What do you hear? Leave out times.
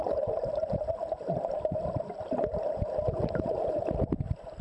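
River current rushing and gurgling over a gravel bed, heard from underwater: a steady, muffled rush with an uneven low rumble beneath it.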